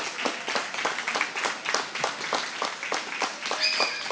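Audience clapping, many separate sharp claps in an uneven patter, with a brief high-pitched tone near the end.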